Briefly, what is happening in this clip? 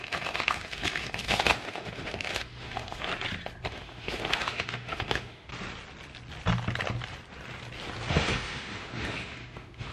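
Plastic mailer bags crinkling and rustling as they are handled and pulled apart, with irregular crackles.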